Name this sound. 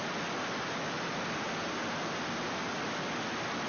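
stream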